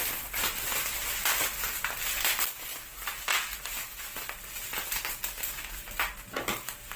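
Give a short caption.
Plastic bubble wrap crinkling and crackling as it is pulled and unwrapped by hand, in stretches with short lulls between them and a few sharper cracks.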